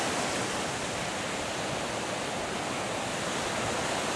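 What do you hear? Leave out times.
Caribbean Sea surf breaking and washing over a rocky shore.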